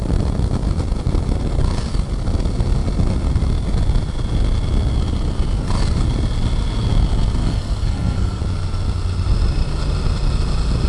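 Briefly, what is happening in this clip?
Sportbike engine and exhaust running at road speed, a dense low rumble mixed with wind rush over the microphone, the pitch shifting slightly with the throttle.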